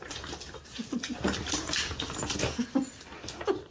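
A Newfoundland and a Cavalier King Charles spaniel tugging at a squeaky toy: irregular short dog noises and scuffling, loudest in a cluster between about one and three seconds in.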